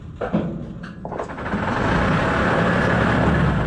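A rushing whoosh that swells over a couple of seconds and cuts off abruptly near the end, after a short knock about half a second in.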